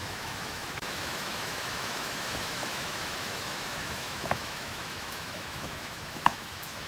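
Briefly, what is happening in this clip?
Wooden pieces handled on a workbench.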